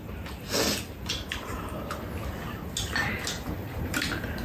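Tableware clinking while eating: a chopstick and a spoon tapping and scraping against ceramic bowls, a run of short clicks with the loudest a little under a second in.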